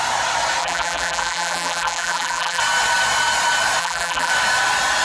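Steady rush of blown air with a faint, even motor whine, as from a small fan or blower; it cuts off suddenly just after the end.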